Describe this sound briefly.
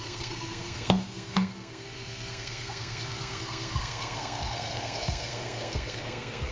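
Water running from a Pfister Ladera bathroom faucet into a ceramic sink, the thin stream splashing on the drain cap and pooling in the basin: a steady hiss.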